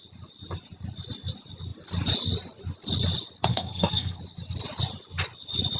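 Crickets chirping: a steady high trill, with a louder double chirp repeating just under once a second from about two seconds in.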